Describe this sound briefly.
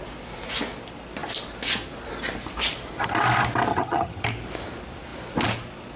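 Scattered light clicks and taps of hands handling the engine's metal throttle linkage.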